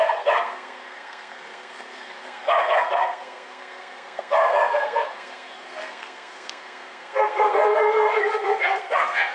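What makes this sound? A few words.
dog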